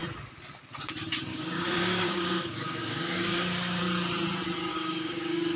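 Motorcycle engine idling steadily, with a single sharp click about a second in.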